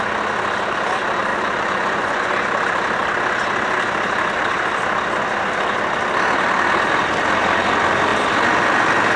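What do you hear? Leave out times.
Scania R620 truck with a V8 diesel engine, carrying a building module, driving slowly with the engine running steadily.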